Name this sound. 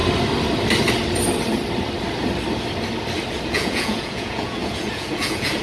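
freight train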